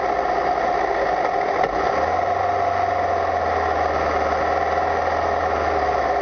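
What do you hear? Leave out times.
Open-wheel race car at speed on a circuit, heard from an onboard microphone by the rear wheel: the engine runs hard with its note sinking and rising through the corners, under steady wind and road noise.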